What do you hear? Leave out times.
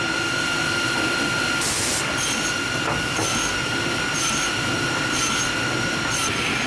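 Woodmaster WM-S260 optimizing cross-cut saw running with a steady high whine as its rubber feed rollers drive pine boards through. About six short, harsh bursts at irregular intervals are the saw cutting through the boards.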